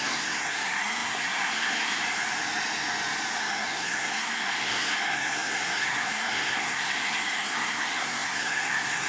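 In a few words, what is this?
hair dryer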